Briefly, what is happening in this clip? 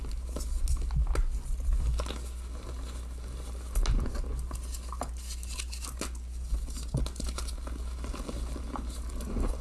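Blocks of dyed gym chalk crushed and crumbled by hand in a plastic tub. They give irregular crisp crunches and crackles.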